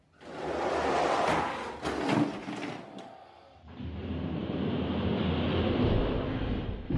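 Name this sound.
toy trucks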